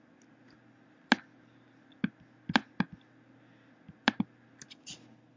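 Computer mouse clicking: about a dozen sharp clicks spaced unevenly, several in quick pairs, over a faint steady hum.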